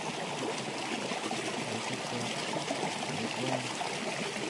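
Shallow stream flowing over rocks, a steady trickling rush of water.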